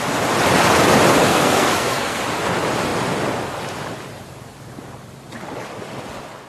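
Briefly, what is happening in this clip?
Sea waves breaking on a shore.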